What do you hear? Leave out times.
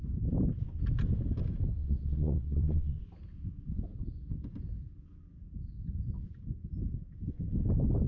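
Wind buffeting an outdoor microphone in irregular gusts of low rumbling, with faint bird chirps.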